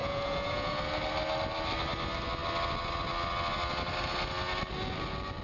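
Sport motorcycle engine running steadily, its pitch climbing slowly, over a rushing noise.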